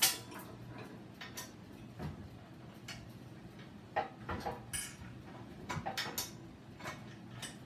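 Steel chain and the snow plow's metal hardware clinking and rattling in irregular sharp clinks while the chain is handled and fitted to the plow frame; the loudest clinks come right at the start.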